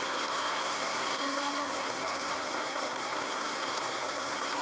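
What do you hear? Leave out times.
Electric countertop blender running steadily, whirring as it blends egg yolks, lemon juice and melted margarine into hollandaise sauce.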